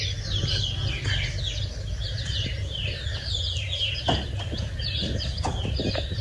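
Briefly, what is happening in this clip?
Chicks peeping continuously: a busy stream of short, falling chirps, over a low rumble.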